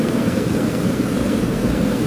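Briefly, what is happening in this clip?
Steady low background hum with no distinct events: room tone.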